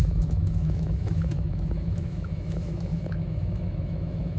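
Car driving slowly along a paved road, a steady low rumble of engine and tyres.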